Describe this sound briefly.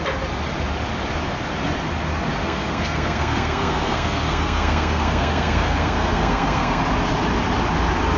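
Heavy diesel trucks passing on a rain-soaked road: a Hino 500 container truck's engine drones low as it pulls past, over steady hiss from rain and tyres on wet asphalt.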